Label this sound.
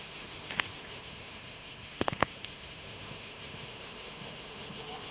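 insects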